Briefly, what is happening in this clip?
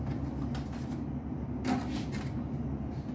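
Scattered plastic clicks and knocks as an HP LaserJet printer's top cover assembly with its control panel is set down and fitted onto the printer body, over a steady low hum.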